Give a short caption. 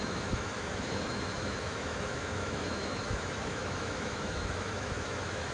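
Bissell PowerForce Compact bagless upright vacuum running steadily, its hose sucking up loose popcorn off a board into the dust cup.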